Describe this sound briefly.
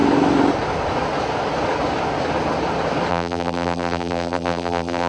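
Heritage British Rail diesel locomotive engines running at standstill, a loud steady drone.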